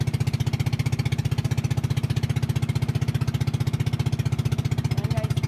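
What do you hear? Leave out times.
Boat engine heard on board, running steadily: a loud, low chugging with a rapid, even beat.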